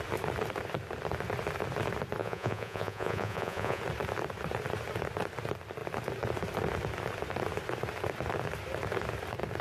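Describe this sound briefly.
Steady rain, with dense individual drops striking a hard surface close to the microphone.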